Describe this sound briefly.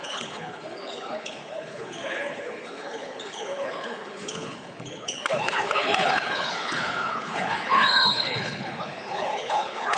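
A basketball being dribbled, with sneakers squeaking on the court and crowd voices echoing through a gym.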